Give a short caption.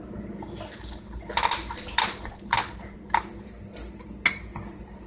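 Kitchen knife cutting down through a cooked salmon fillet on a wooden plank.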